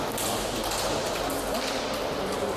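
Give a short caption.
Reverberant sports-hall background of faint, indistinct voices from players and people around a futsal court.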